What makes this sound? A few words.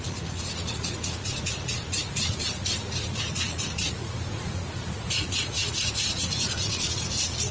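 paintbrush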